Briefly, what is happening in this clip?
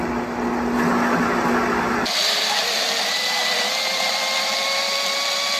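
High-powered countertop blender running on mango, dates and ice with the tamper pushed into the jar.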